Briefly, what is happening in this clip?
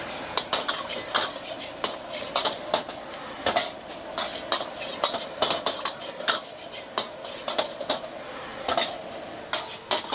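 Stir-frying in a wok: food sizzling over the heat while a metal ladle and spatula scrape and clack against the pan in quick, irregular strikes.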